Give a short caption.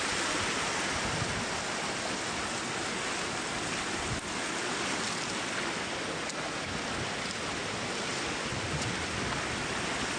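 Floodwater rushing steadily over the edge of a road and splashing down into shallow water, a continuous loud wash.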